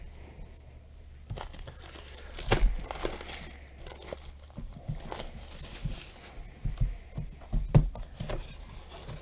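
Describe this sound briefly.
The wrapping of a 2020 Bowman Chrome baseball hobby box being torn open and crinkled by hand, in short irregular rustles and snaps.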